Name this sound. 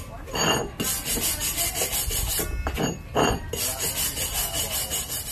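scraper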